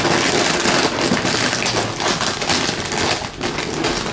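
Cereal box being opened by hand, its packaging crinkling and rustling with many small crackles.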